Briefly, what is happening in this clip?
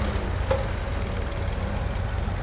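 Farm tractor's diesel engine running steadily with a low throb.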